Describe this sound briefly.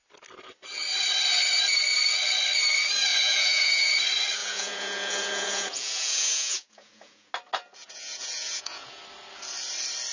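Wood lathe turning a large wooden disc while a turning tool scrapes across its face, giving a continuous dry scraping hiss broken by frequent small clicks.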